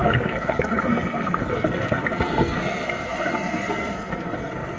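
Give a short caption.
Scuba diver's regulator breathing heard underwater.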